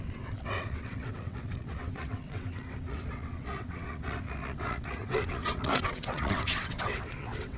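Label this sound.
dog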